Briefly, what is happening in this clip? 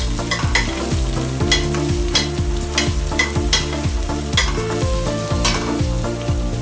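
Garlic, onion and ginger sizzling in hot oil in a stainless steel pot, with a spatula stirring and scraping the pot bottom in frequent sharp clicks.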